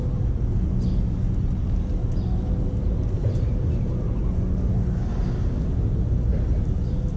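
Steady low rumble of street traffic, with a faint steady hum running through it.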